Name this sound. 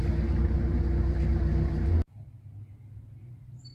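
boat engine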